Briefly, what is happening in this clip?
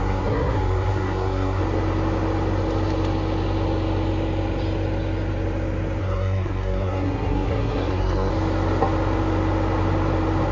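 Bobcat T190 compact track loader's diesel engine running steadily.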